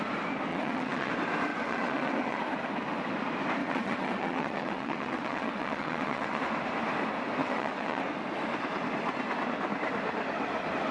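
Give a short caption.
Freight train cars rolling past, a steady clatter of steel wheels on the rails with clickety-clack. The cars are a mixed consist of centerbeam flatcars loaded with lumber, boxcars, tank cars and covered hoppers.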